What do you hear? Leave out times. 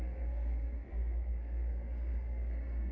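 Car driving along a sealed highway: a steady low rumble of engine and road noise.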